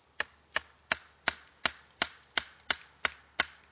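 Wooden baton giving easy taps on the spine of a Habilis Bushtool knife to drive its 1055 carbon steel blade down through an upright piece of wood: an even series of sharp knocks, about three a second, starting a moment in.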